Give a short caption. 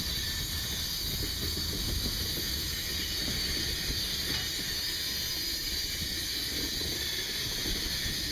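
Freight train cars rolling past at close range: a steady rumble and hiss of steel wheels on the rails.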